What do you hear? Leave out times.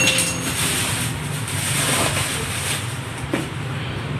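Thin plastic wrapping rustling and crinkling as it is pulled off the valve head of a new fire extinguisher.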